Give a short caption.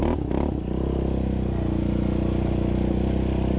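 Yamaha Raptor 700R sport ATV's single-cylinder four-stroke engine, breathing through an aftermarket Monster exhaust and FCI intake, running under load on a dirt trail.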